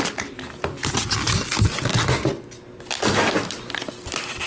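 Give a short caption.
Foil trading-card pack crinkling in irregular spells as it is handled and torn open.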